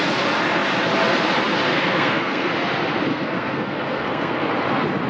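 Widebody jet airliner's engines, a steady broad roar that slowly loses its high hiss as the aircraft moves away.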